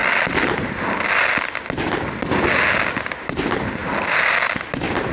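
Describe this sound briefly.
Fireworks display.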